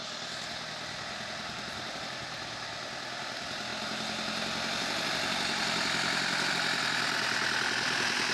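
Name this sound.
truck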